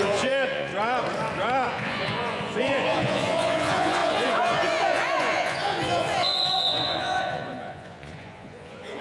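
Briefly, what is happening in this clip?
Basketball game sounds in a gym: a ball bouncing on the hardwood floor while players and spectators call out.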